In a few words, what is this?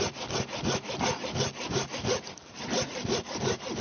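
hand saw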